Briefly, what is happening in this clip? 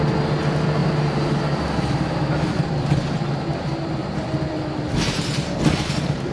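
Scania L94UB single-deck bus heard from inside the saloon, its nine-litre five-cylinder diesel pulling hard with the engine note rising and falling through the gear changes.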